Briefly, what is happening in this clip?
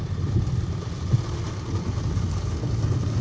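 Heavy downpour hissing steadily on a car, heard from inside the cabin over the low rumble of the moving car.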